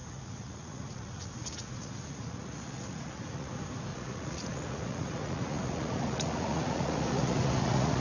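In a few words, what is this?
background rumble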